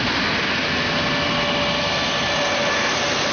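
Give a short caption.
Boeing 767-300ER's two jet engines at takeoff thrust, a steady loud noise as the airliner rolls down the runway and climbs away.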